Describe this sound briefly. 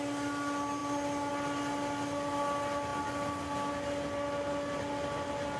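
Freight train passing close: diesel-electric locomotives working under load on an upgrade, a steady high whine laid over the rumble of the engines and of the freight cars rolling by.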